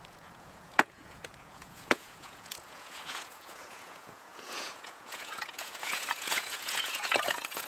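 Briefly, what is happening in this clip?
Axe chopping wood.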